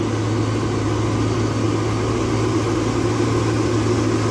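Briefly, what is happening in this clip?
Heavy Hino truck's diesel engine running hard under load on a steep climb, a steady low drone that grows louder as the truck comes close.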